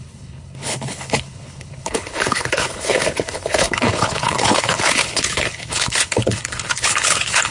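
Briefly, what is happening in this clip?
Packaging for PC parts being unwrapped and handled: crinkling and rustling plastic with tearing, clicks and taps.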